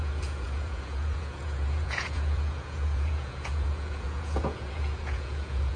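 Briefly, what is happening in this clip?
Low, uneven rumble of wind buffeting the microphone, with a few faint knocks scattered through it.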